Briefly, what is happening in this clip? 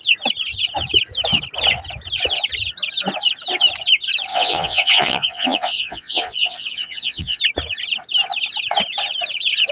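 A brood of young chickens peeping constantly in rapid, high little calls, with a lower clucking from older chickens coming in at times.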